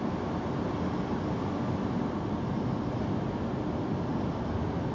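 A steady low background noise with no distinct events.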